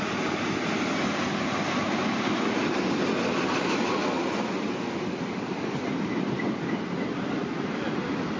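NSW TrainLink XPT diesel passenger train running past along the platform: the power car goes by close, then the carriages follow with a steady rumble of wheels on rail.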